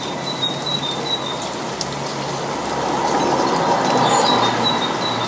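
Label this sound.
rain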